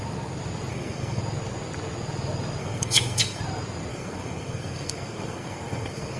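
Young macaque giving two short, high-pitched squeaks in quick succession about halfway through, over a steady high insect drone.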